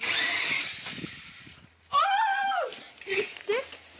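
A short burst of noise as a toy RC monster truck is launched off a ledge, then a loud, high-pitched shout and two short excited cries from the kids watching the jump.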